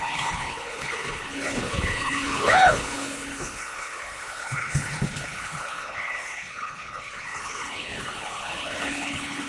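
Hand-held hair dryer running with a steady hum and airy hiss. A short high-pitched cry rises and falls about two seconds in.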